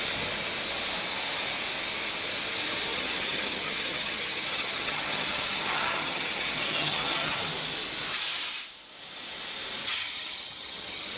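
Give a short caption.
PADE Sincro 5-axis CNC router machining plastic on a vacuum table: a loud, steady hiss.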